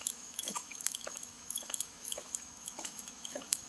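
Footsteps on a concrete walkway: faint, irregular clicks and scuffs, over a steady high-pitched tone.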